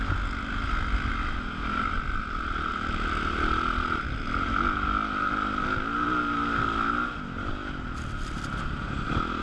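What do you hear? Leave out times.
Yamaha YZ450F's single-cylinder four-stroke engine running under the rider, rising and falling in pitch as the throttle is worked.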